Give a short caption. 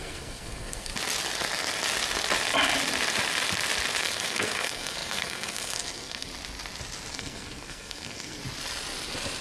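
Beef hamburger patties sizzling steadily on a small charcoal grill, with scattered crackles and pops.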